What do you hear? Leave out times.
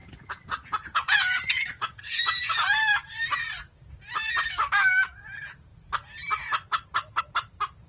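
Decoy rooster clucking in quick runs and crowing several times in short, broken, stuttering phrases.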